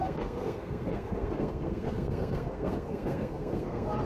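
Indian Railways passenger coach running on the track: a steady rolling rumble with irregular wheel clicks over the rails, the loudest about half a second in.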